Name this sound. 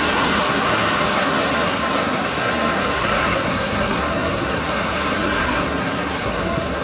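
excavator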